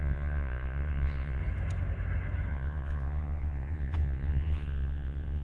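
A low, steady outdoor rumble with no clear events in it.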